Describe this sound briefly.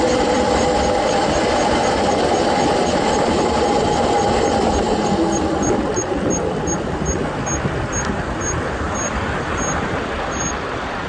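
Razor 750 W electric bike riding, its motor whining in pitches that glide up and down with speed over a steady rush of tyre and wind noise.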